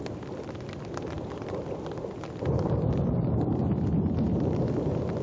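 Thunder rumbling right after a nearby lightning flash, with a crackling edge, stepping up louder about two and a half seconds in.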